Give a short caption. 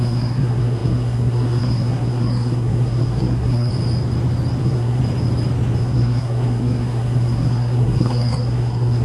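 Steady low mechanical hum with a faint high-pitched whine above it.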